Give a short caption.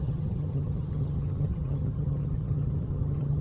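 Steady low rumble of a car driving on a wet road, heard from inside the cabin: tyre and engine noise with no change in pace.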